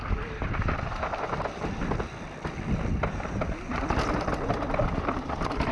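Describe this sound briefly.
Mountain bike descending a dirt forest singletrack at speed: wind buffeting the microphone and tyres rumbling over dirt and roots, with the bike rattling in many quick clicks and knocks.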